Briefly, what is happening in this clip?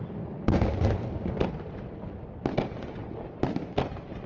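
Daytime fireworks going off in rapid volleys of loud bangs and crackling reports.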